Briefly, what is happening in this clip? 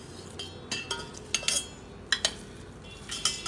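Metal slotted spoon clinking against the side of a metal cooking pot as boiled rice-flour dumplings are scooped out of the water: about nine light, irregular clinks, each ringing briefly, over a low steady hum.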